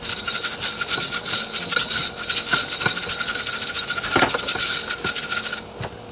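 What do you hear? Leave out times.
Wooden spoon scraping and stirring broken instant noodles toasting in a hot saucepan, with a fine crackle.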